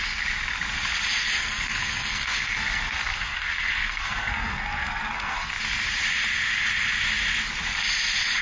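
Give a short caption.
Wind rushing over an action camera's microphone under an open parachute canopy.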